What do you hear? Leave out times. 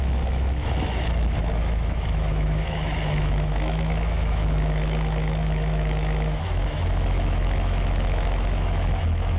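John Deere 6920 tractor's six-cylinder diesel engine running loud and steady while the tractor drives, its note shifting a few times as the engine speed changes.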